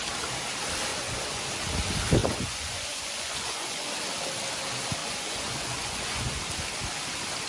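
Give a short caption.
Thousands of hybrid magur catfish thrashing and splashing at the water surface in a feeding frenzy: a steady rushing, hissing water noise.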